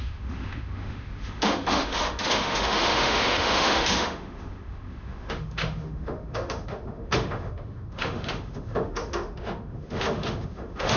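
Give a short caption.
Irregular knocking and clattering with bursts of scraping noise.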